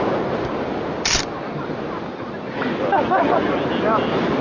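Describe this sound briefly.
Steady rush of ocean surf and wind on the microphone.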